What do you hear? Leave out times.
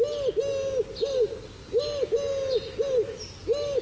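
Eurasian collared dove cooing: a rhythmic run of short, low, hooting coos, with faint higher chirps of other birds in the background.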